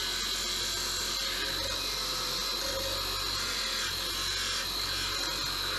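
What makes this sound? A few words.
bench grinder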